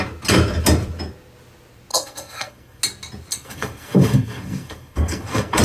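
A handful of separate knocks and clatters, about a second apart, of bowls and other items being shifted on a shelf as a bowl is taken down.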